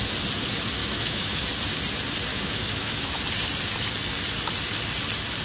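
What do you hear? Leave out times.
Slices of pork belly sizzling steadily on a hot griddle, with a few small pops and crackles.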